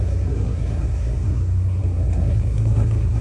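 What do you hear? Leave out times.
A 1944 Willys Jeep's four-cylinder flathead engine running under load as the jeep drives over a dirt trail, its note rising and falling a little with the throttle.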